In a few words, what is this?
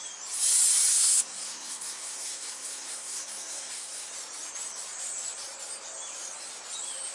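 aerosol spray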